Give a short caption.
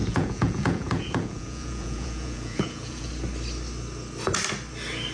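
Birds chirping faintly over a steady low hum.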